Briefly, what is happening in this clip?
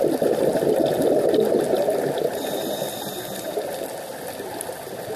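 Scuba diver breathing through a regulator, underwater: a short hiss on each inhale.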